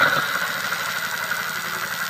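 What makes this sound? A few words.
motorcycle engine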